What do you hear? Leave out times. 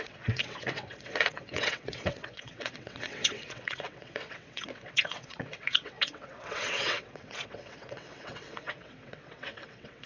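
Close-miked eating by hand: wet chewing, lip smacks and mouth clicks over a mouthful of rice and chicken curry, with fingers squishing rice through the gravy.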